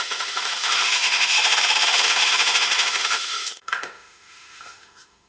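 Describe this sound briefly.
Electric hand mixer beating batter in a stainless steel bowl.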